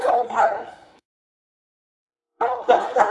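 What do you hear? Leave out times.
A dog barking in quick runs of short, sharp barks.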